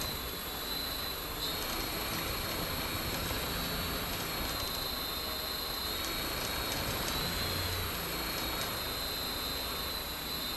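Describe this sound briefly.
Hacker A60-16L brushless motor driving a six-blade homemade propeller at full run: a steady high whine over a broad rush of prop wash. The propeller is weighted out of balance with a bolt, shaking the mount.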